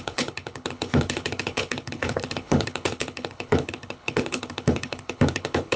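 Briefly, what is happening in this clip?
Ballpoint pens drummed on a wooden tabletop, playing fast, rhythmic pen-tapping beats of sharp clicks and knocks.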